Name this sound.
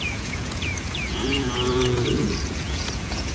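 cow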